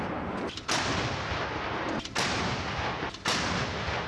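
CAESAR 155 mm truck-mounted howitzers firing: four sharp, loud reports about a second to a second and a half apart, each followed by a long rumbling echo that carries on between the shots.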